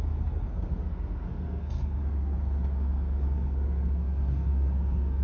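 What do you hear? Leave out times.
Steady low drone of a 1990 Cadillac Brougham cruising at about 34 mph, heard inside the cabin: its V8 engine and tyres on the road.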